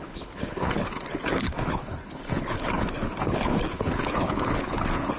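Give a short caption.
Enduro mountain bike riding rough trail: tyres crunching over rocks and roots while the frame, chain and components rattle and clatter continuously, with many sharp knocks.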